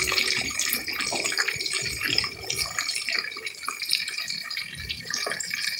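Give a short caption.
Bluefish pieces shallow-frying in a pot of hot oil: a dense, steady sizzle full of small crackles.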